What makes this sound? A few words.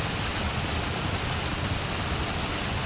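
waterfall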